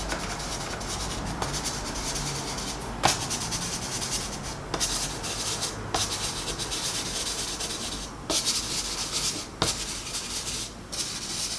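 Black chalk pastel stick scratching and rubbing across pastel paper in repeated short strokes, with a few light knocks of the stick against the paper.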